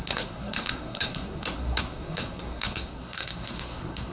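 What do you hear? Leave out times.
Long fingernails tapping on a speckled countertop.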